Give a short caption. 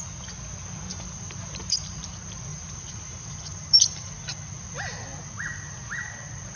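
Baby macaque screaming.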